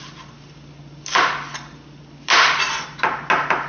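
Broad kitchen knife slicing green chili peppers on a plastic cutting board: about five uneven knocks of the blade striking the board, the loudest about two and a half seconds in.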